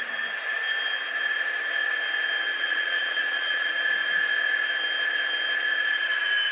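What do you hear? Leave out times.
Dapol N gauge Class 66 model's DCC sound decoder playing its diesel engine sound through the tiny onboard speakers: a steady high-pitched whine over a hiss.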